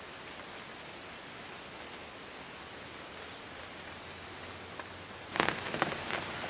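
Steady hiss of light drizzling rain. About five and a half seconds in, a short burst of rustling and a few sharp clicks, the loudest sound here, from something being handled close to the microphone.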